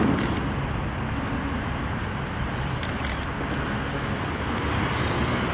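Steady low rumble of a vehicle and road noise outdoors, opening with a sharp bang.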